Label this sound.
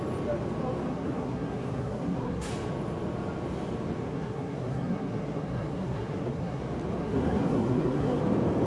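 bus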